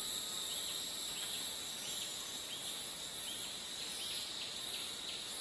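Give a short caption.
Rainforest insect chorus: a steady, high-pitched drone of several insects.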